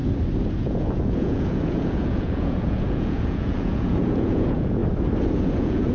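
Wind buffeting the microphone over open sea: a steady, loud low rumble with no break.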